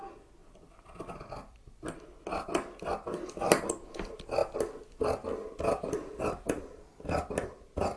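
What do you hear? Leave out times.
Large dressmaker's shears cutting through knit jersey fabric on a wooden table, a continuous run of short snips and clicks with an occasional louder click.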